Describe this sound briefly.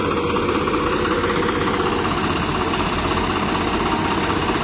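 Swaraj 744 FE tractor's three-cylinder diesel idling steadily close by, with the engine of an Escorts backhoe loader running as it digs and loads soil into the tractor's trailer.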